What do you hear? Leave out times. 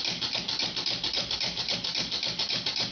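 Homemade tin-can Stirling engine running on a tealight's heat, its flywheel spinning and its moving parts keeping up a rapid, steady mechanical clatter.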